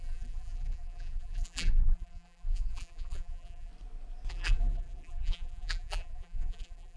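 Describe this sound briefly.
A cat batting and tugging at cellophane tape on a plastic tape dispenser, heard close up: irregular taps, clicks and crinkles with low bumps against the desk.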